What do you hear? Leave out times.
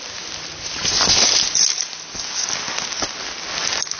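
Irregular rustling of bedding with a few sharp knocks and thumps.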